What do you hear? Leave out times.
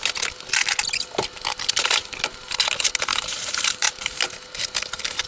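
Cardboard shipping boxes being opened, with packing paper and cardboard crinkling and tearing. Sharp clicks and knocks come in between as hard plastic toolboxes are pulled out and set down on one another.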